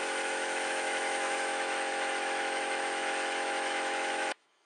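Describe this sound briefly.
Plasma cutter cutting sheet steel.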